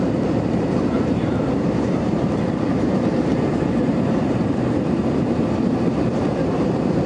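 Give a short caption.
Steady cabin noise inside an Airbus A320-214 climbing out, heard from a window seat over the wing: the rush of airflow and the hum of its CFM56-5B engines, with a faint steady tone.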